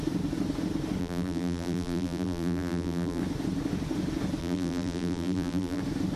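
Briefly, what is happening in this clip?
A car ferry's diesel engine running steadily underway, a low throbbing drone with a faint rush of wind and water over it.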